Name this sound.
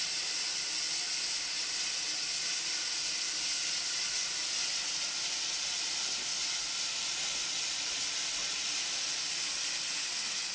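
steam locomotive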